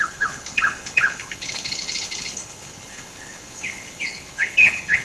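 Birds chirping: quick, short whistled notes in two runs, one in the first second or so and another near the end, with a brief buzzy trill about two seconds in.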